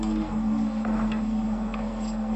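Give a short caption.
Kitchen cooking sounds: a steady low hum, with a few light clinks of a spatula against a pot of squid on the stove.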